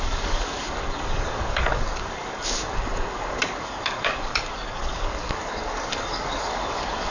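Handling clatter: a few sharp clicks and knocks over a low steady rumble as a wooden serving board holding a boiled sheep's head is lifted off a pot and carried.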